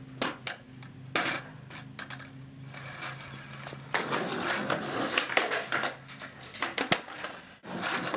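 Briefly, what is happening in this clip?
Skateboard on smooth concrete: wheels rolling, broken by sharp clacks of the tail popping and the board and wheels slapping down, in several bursts of flatground trick attempts.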